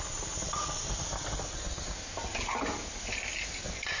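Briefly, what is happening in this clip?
Glory bower leaves sizzling with a steady hiss in a hot pressure cooker.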